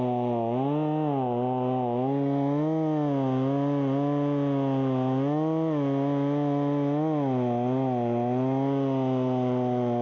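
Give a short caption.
Stihl top-handle two-stroke chainsaw running under load in a eucalyptus trunk, its engine speed rising and falling as it cuts.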